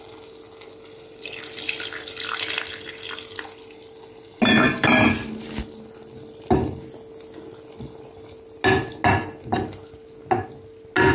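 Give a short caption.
Wooden spoon working in a non-stick pot of vegetables and quinoa, ending in a string of sharp knocks against the pot.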